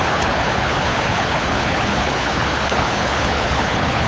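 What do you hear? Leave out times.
Steady, even hiss of falling rain, with a few faint ticks.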